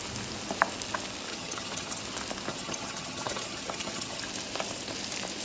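Pork adobo simmering in soy sauce and water in a skillet: a faint, even sizzle of bubbling liquid with scattered small pops.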